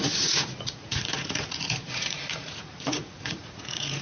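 Duct tape being pulled off the roll and pressed onto a crinkling plastic bag: a louder ripping stretch about half a second in, then scattered short crackles and ticks.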